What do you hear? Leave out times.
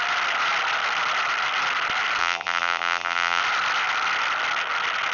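ATV engine running steadily while riding a rough dirt road, with the vehicle's rattle and clatter. The engine pitch swells slightly a few times.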